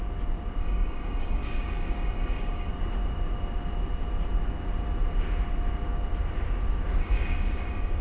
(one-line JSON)
{"title": "cargo train terminal, Ljubljana - train arrives and stops", "date": "2012-11-07 11:50:00", "description": "a freight train arrives and stops in front of me, producing very heavy low frequencies\n(Sony PCM-D50, DPA4060)", "latitude": "46.06", "longitude": "14.54", "altitude": "290", "timezone": "Europe/Ljubljana"}